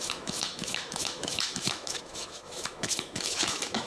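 A deck of pink Love Me oracle cards being shuffled and handled by hand: a quick, irregular run of crisp card flicks and slaps, several a second.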